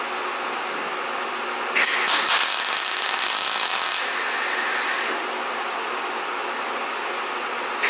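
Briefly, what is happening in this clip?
MIG welder welding a steel patch panel onto a van body: two runs of steady crackling hiss.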